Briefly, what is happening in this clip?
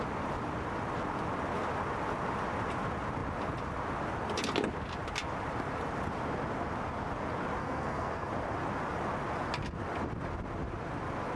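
Steady background noise like road traffic, with a few faint clicks and taps as hands handle the wiring connectors inside the bare car door.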